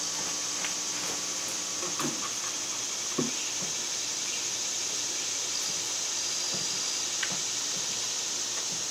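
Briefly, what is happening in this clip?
Steady high-pitched drone of a late-summer insect chorus, with a few scattered sharp taps.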